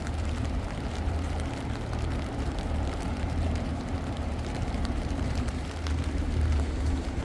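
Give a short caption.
Outdoor ambience of steady rain with a continuous low rumble underneath.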